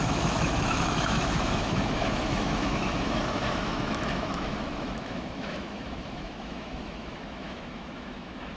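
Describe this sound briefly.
A pair of Class 37 diesel locomotives with English Electric V12 engines working hard ('thrash') as they pass at speed.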